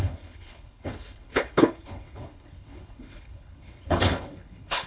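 A few short, sharp clicks and knocks: a close pair about one and a half seconds in, then a longer rustling knock and one more click near the end.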